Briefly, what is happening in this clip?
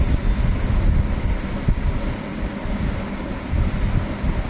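Steady rushing background noise, strongest in the low end, with a faint steady hum running through it.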